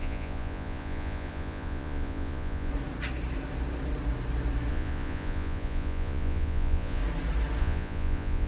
Thunder (twice) on neighbourhood, Kraków, Polska - (646 AB 18cm) KRAKOW, July stormy weather
Narrow (18cm) AB stereo recording.
Sennheiser MKH 8020, Sound Devices MixPre6 II